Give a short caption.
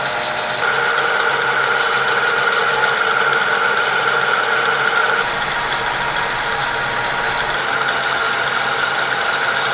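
Scattered clicks and knocks as a clear plastic disc is handled and fitted at a metal lathe.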